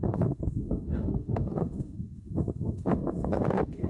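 Wood being chopped with a heavy rock instead of an axe: several sharp, irregular knocks of rock slamming into wood, loudest and closest together near the end.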